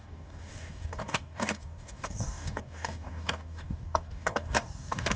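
Irregular metallic clinks and knocks as a Hyundai Sonata 2.4's starter motor is wiggled by hand to work it loose from its mounting against the engine, over a steady low hum.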